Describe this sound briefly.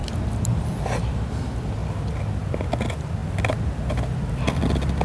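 A husky gnawing a large femur bone, its teeth cracking and scraping on the bone in short, irregular clicks, over a steady low rumble.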